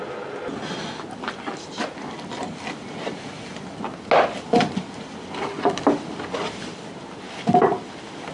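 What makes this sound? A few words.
wood fire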